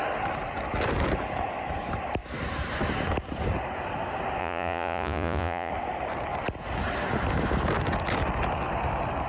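Heavy highway traffic, with tractor-trailers and cars passing in a steady wash of engine and tyre noise that swells into a low rumble twice as vehicles go by. Three sharp clicks cut through it.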